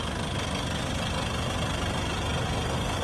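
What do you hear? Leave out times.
Aircraft towing tractor's engine idling steadily, its exhaust running close by.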